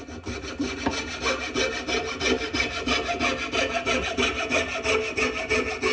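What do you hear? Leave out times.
Hardwood being cut with hand saws.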